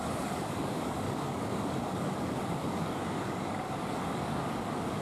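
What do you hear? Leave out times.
Eurostar Class 374 high-speed train passing through the station at speed.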